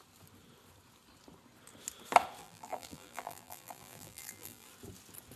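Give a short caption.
Guinea pigs rustling in hay and tugging and chewing at a hand-held bunch of leafy greens, with quick crunchy clicks.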